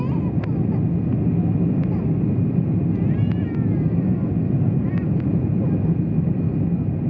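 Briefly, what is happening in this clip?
Steady low rumble of a jet airliner's engines and airflow heard inside the passenger cabin during the descent to land.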